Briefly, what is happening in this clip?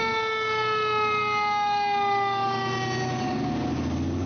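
Tower ladder fire truck responding, sounding its air horn in two long blasts whose pitch sags as each is held.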